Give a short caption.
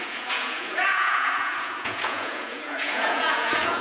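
Spectators and players shouting and calling out over one another during a basketball game, with occasional thuds of the ball bouncing on the concrete court.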